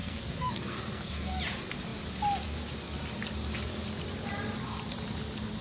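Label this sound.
animal calls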